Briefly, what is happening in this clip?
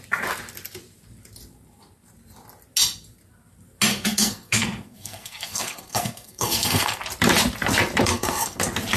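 Puffed rice with chopped vegetables being stirred and tossed in a stainless steel bowl: steady dry rustling, with a steel spoon clinking and scraping against the bowl.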